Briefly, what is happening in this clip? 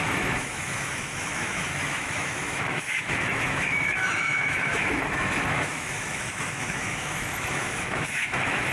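Automatic rigid-box forming machine and its conveyor belts running: a steady mechanical din with hiss and fine clatter, and a high whine that comes and goes.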